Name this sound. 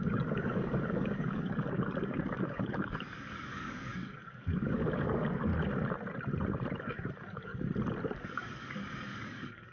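scuba breathing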